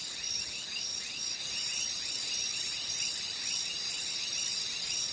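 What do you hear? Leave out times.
Night insect chorus of crickets and other insects: a dense, steady, shrill trilling, with a fast unbroken run of short falling chirps beneath it.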